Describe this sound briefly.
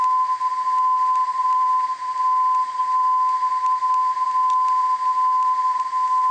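Heavily filtered very-low-frequency radio recording, picked up on a cheap atomic clock's ferrite antenna, played back from the computer as a single steady high tone that wavers slightly in level.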